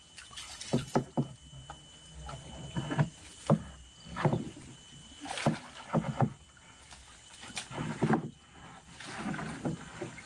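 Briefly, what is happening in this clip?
Irregular knocks and bumps against a wooden canoe, with water sloshing, as a large net fish trap is hauled up from the river beside the boat.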